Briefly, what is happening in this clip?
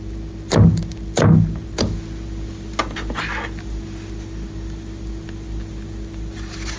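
Plastic slime containers and glossy slime being handled.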